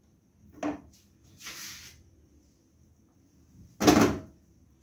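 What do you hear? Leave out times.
Kitchen handling noises on a countertop.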